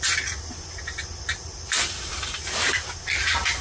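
Matches from a French MRE being struck against their box: several short scratchy strikes, the loudest a little over one and a half seconds in, with a cluster of rasping strikes near the end as one catches.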